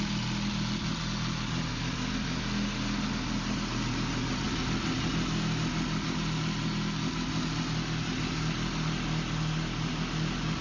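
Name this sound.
motorcycle engine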